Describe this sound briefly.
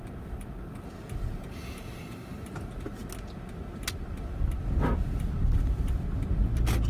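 Low rumble of a car's engine and tyres heard inside the cabin while driving.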